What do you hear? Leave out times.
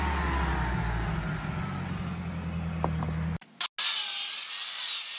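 Angle grinder fitted with a carving disc stripping bark from an eastern red cedar log.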